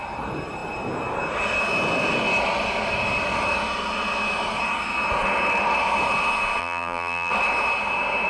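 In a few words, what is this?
machine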